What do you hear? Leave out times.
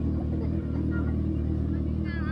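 Kawasaki ZX-6R's inline-four engine idling steadily at a low, even note, with no revving.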